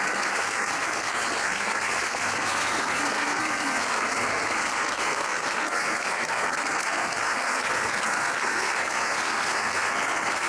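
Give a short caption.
A large audience applauding steadily at the close of a string orchestra piece.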